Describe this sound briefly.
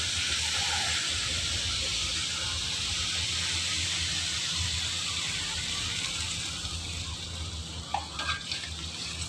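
Diced vegetables sizzling loudly in hot oil in a wok while they are stirred with a spatula.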